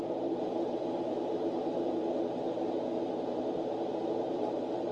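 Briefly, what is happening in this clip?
Steady background hum and hiss at an even level, with no separate sounds standing out.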